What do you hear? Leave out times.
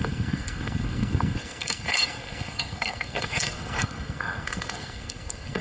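Metal tongs clinking and knocking against a steel fire pit and its burning charcoal, several separate sharp clicks, over a crackling wood fire.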